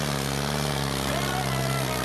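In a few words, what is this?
tractor engine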